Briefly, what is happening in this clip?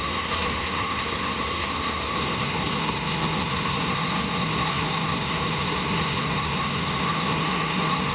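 CNC-converted mini mill running a contour cut in quarter-inch steel plate under flood coolant: a steady machine hum with several held tones.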